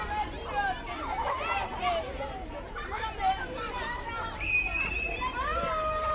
Streliška ulica, Ljubljana - kids on school yard
kids playing on school yard at Streliška ulica.
(Sony PCM-D50, DPA4060)
Ljubljana, Slovenia, 7 November 2012, ~15:00